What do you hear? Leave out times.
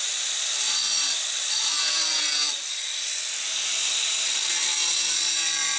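Angle grinder with a cut-off wheel cutting through a steel circular saw blade.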